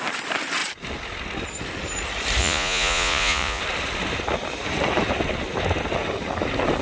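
A large bus's engine running close by: a deep, steady rumble that sets in suddenly about half a second in.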